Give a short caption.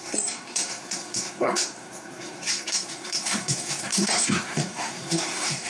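Two dogs play-wrestling on a hardwood floor: continual scuffling and claw clicks, with short dog vocalisations a few times.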